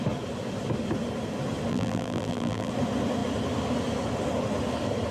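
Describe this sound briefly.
Narrow-gauge steam train running, heard from on board: a steady rumble with wheels clicking over rail joints.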